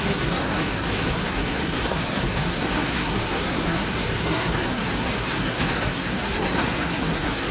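Ham steaks sizzling in butter in a stainless steel skillet: a steady, even frying hiss.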